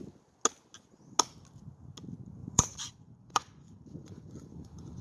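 Bobcat Kukri Bowie knife chopping into a split piece of wood: about five sharp chops at uneven intervals, the blade biting in with each stroke.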